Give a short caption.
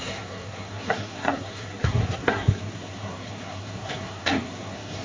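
Metal spoon stirring bulgur soaking in hot water in a plastic bowl, with a few light, scattered clicks and knocks of the spoon against the bowl.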